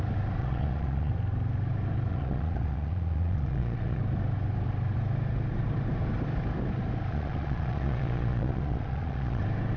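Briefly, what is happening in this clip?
Ski-Doo Expedition SE snowmobile running steadily at trail-cruising speed, a loud continuous engine drone with small rises and falls in pitch as the throttle eases and opens, heard from the rider's seat.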